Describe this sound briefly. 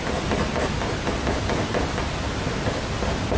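Coloured pencil scratching on hot-pressed watercolour paper in short, quick strokes.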